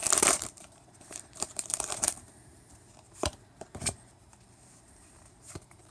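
Foil Pokémon card booster pack being torn open, crinkling and tearing for about two seconds, then a few light taps as the cards are pulled out and handled.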